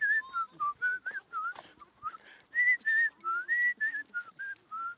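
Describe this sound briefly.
A person whistling a tune close to the microphone: a string of short, clear notes that rise and fall.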